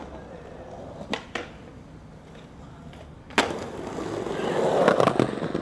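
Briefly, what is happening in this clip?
Skateboard wheels rolling on pavement.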